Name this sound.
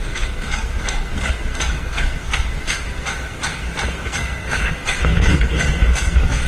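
horse hooves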